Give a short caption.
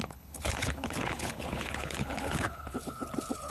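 Rustling and crinkling of a mealworm bag, with chickens scrabbling and pecking in dry leaves as many short clicks and scuffs.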